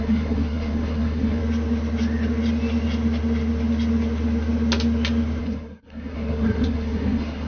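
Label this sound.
machine hum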